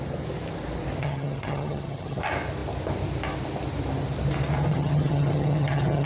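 Koftas sizzling in hot mustard oil in a kadhai, with a wooden spatula knocking and scraping against the pan several times as the fried koftas are lifted out. A low steady hum grows louder from about four and a half seconds in.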